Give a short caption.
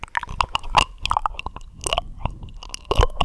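Close-microphone ASMR trigger sounds: irregular crisp clicks and crunches, sometimes several in quick succession, with short gaps between clusters.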